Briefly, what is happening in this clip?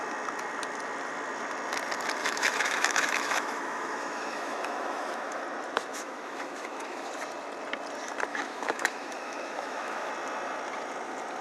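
Raccoon kits feeding on crackers from plastic trays: scattered sharp clicks and short crackling rustles.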